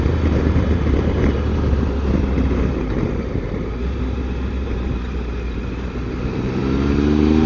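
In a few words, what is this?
motorcycle engine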